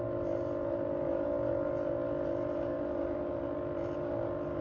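Sixi 3 robot arm's stepper-motor joint actuators, with belt and gearbox drives, running together as the arm moves back to its home position: a steady mechanical whine with several even tones that starts abruptly just before and holds level throughout.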